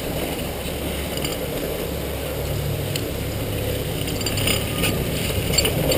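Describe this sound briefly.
Ride on a chairlift heard from the chair: a steady low rumble of wind and the running lift.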